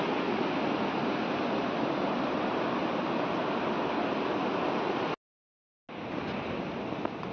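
Steady, even rushing noise that stops abruptly about five seconds in, then returns quieter with a few sharp clicks near the end.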